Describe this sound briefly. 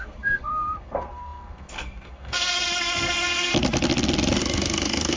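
A person whistles a short tune.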